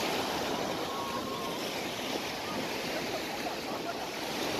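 Sea surf breaking and washing up a sandy beach: a steady rush that swells near the start and again near the end. Faint voices in the background.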